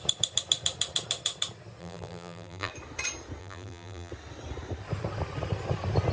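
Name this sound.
metal clicking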